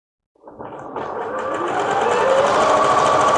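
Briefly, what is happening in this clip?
Computerized sewing machine stitching.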